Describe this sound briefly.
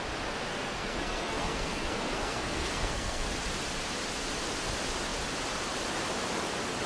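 Steady wind rushing over the microphone.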